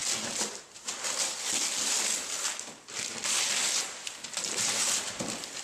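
Gift wrapping paper being torn off a box and crumpled by hand, in a run of rips with short pauses between them.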